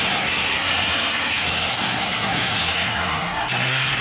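Two diesel tractors, a John Deere 5050 D and a New Holland 3630, running flat out under full load as they pull against each other in a tug-of-war. A little past two and a half seconds in, one engine's pitch sags as it lugs down, then about a second later the sound jumps louder and the pitch climbs again.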